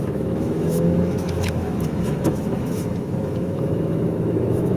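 A Skoda Superb with a TSI petrol engine drives along steadily, heard from inside the car: a low engine hum that drifts gently in pitch over tyre and road noise.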